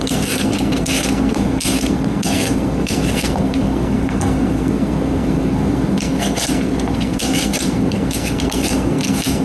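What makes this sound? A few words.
vegetable peeler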